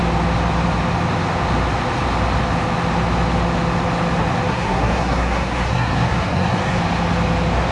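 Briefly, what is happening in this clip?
Heavy diesel farm machinery running steadily at a constant engine speed.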